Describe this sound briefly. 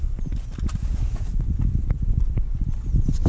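Knocks, clicks and handling noise as a person opens a parked car's door and gets out, over a steady low rumble on the camera's microphone.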